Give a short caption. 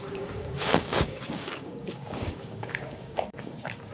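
Close-miked eating sounds: chewing and biting of food.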